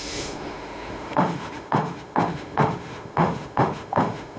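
Stylus writing on an interactive whiteboard screen: a faint rub at first, then, from a bit over a second in, about eight sharp taps at two to three a second as the pen strikes the surface.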